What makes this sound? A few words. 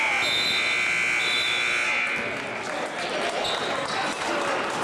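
scoreboard horn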